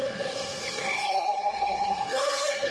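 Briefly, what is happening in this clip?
Steam whistle of a small Bagnall 0-4-0 saddle-tank locomotive.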